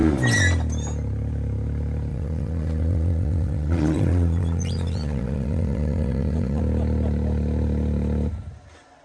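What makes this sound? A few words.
UTV engine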